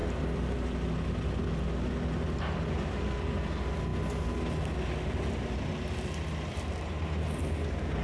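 A vehicle driving, heard from inside the cabin: steady engine and road rumble, with the engine hum fading in and out and a faint steady high whine.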